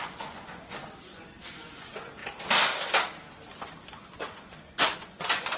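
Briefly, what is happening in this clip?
Paper tray drawer of a Xerox WorkCentre copier being handled, pulled and pushed shut: a string of sharp plastic clacks and knocks.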